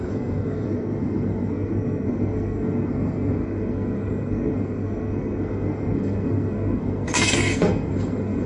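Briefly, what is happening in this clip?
Steady low machine hum, like a running room fan or cooler.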